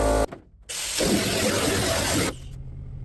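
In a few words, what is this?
angle grinder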